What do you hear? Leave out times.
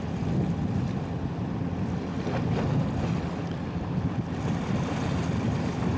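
Wind buffeting the microphone over the steady low rumble of a small general cargo ship moving slowly close by, with water sounds.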